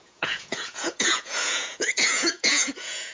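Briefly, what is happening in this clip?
A woman's fit of laughter breaking into coughing.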